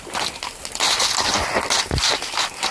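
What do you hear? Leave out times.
Wood fire in a metal fire bowl crackling, with irregular sharp pops and snaps.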